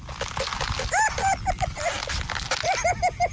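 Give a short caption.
Crumpled brown paper rustling and crinkling.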